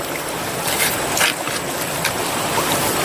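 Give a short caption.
A small spade chopping and scraping into wet mud, with irregular sharp wet slaps and splashes, over a steady watery hiss.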